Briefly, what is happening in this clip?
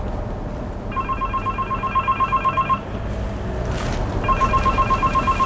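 Mobile phone ringing with a trilling, bell-like ring.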